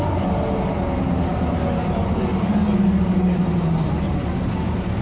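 Mercedes-Benz O405 city bus heard from inside the saloon while moving: a steady diesel engine drone with the whine of its ZF automatic gearbox, which is loudest and falls slightly in pitch about three to four seconds in.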